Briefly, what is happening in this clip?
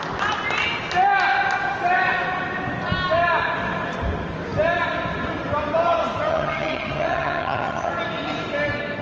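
Indoor youth basketball game: a basketball bouncing on the gym floor amid spectators' shouting voices echoing in the hall.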